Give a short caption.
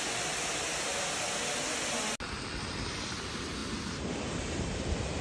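Floodwater rushing down concrete stairs and across the pavement, a steady loud rush of water.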